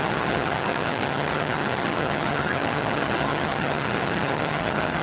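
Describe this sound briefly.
Ocean surf washing onto a beach: a steady, even rush of waves with no distinct breaks.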